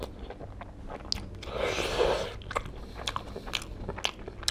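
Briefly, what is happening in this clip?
Close-miked eating: a man chewing and biting food with many sharp wet mouth clicks and smacks, and a few longer, louder smacking or crunching bites.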